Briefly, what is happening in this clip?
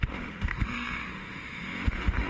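Dirt bike engine ridden hard on a motocross track, revving up and dropping back over and over as the rider works the throttle and gears over the jumps. Wind buffeting and frequent knocks and thumps cut across it on the on-board microphone.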